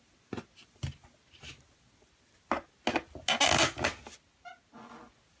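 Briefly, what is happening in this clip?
Plastic toy figures being knocked and set down into the plastic seats of a toy bus.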